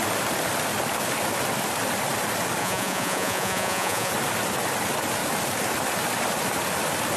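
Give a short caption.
Water from a tiered stone fountain falling steadily from the rim of its upper basin and splashing into the pool below.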